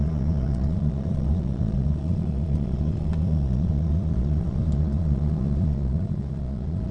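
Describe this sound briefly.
Jet airliner cabin noise on descent, heard from a window seat over the wing: a steady, even rumble of engines and airflow with a thin steady tone above it.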